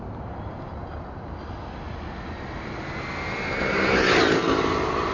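1/5-scale Redcat Rampage MT RC monster truck, geared with a 26-tooth pinion, passing at speed on a full-speed run. Its drivetrain whine grows louder and slightly higher as it approaches, peaks about four seconds in as it goes by, then drops in pitch and fades.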